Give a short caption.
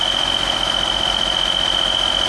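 Deutz diesel engine of a JLG 450AJ articulating boom lift running steadily, with a steady high-pitched tone sounding over it.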